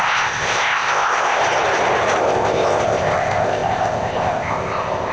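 Jet noise from a Grumman F-14 Tomcat's twin engines as it lifts off and climbs away from the runway: a steady rushing noise that swells about one and a half seconds in and eases a little near the end.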